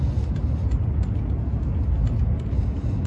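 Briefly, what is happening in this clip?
Light metallic clicks and clinks of the oil filter cover bolts and a hex key on a Yamaha Serow 250's engine case as the new filter's cover is fitted.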